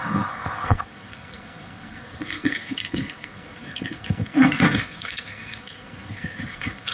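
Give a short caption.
Handling noise from a plastic big-button feature phone being turned over and moved on a wooden table: scattered small clicks and taps with brief rustles.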